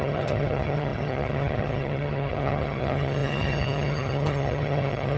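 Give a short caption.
Covered hopper cars of a BNSF grain train rolling past with a steady rumble of wheels on rail.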